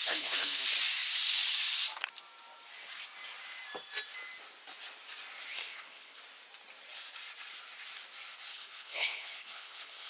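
Steam hissing hard out of a pressure cooker that has just finished cooking dal, then cutting off abruptly about one and a half seconds in. After that, faint rubbing and scraping with a single sharp knock about three and a half seconds in.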